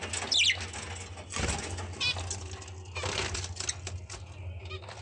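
Budgerigars chirping in short calls, the loudest a sharp falling chirp about half a second in, with bursts of rustling, fluttering noise in between.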